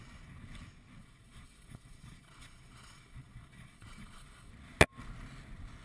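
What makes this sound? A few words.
skiing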